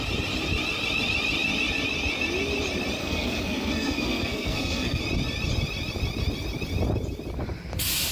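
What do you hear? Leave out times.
Class 700 electric multiple unit pulling in alongside the platform: a steady rumble of wheels on the rails under a high whine from its traction equipment.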